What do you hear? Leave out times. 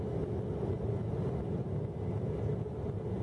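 Steady drone inside a jet airliner's cabin during the climb after takeoff: engine and airflow noise with a constant low hum.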